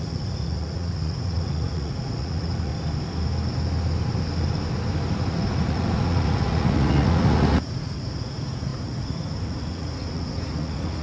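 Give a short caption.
Steady high drone of insects.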